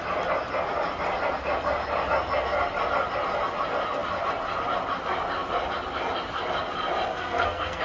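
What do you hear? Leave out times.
Tinplate toy electric train running on metal track: a steady rattle of its wheels and motor.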